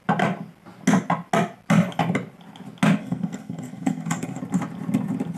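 Sharp clicks and taps of a screwdriver and hands on a plastic switch-and-socket board as a wire is fastened into a terminal. From about three seconds in, a low rubbing noise follows as the terminal screw is turned.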